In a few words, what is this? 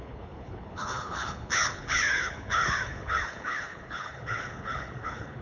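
crow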